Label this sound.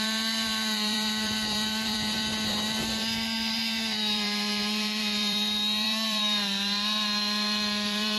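chainsaw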